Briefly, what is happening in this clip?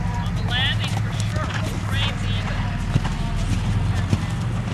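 A ridden horse's hoofbeats on sand arena footing as it canters past.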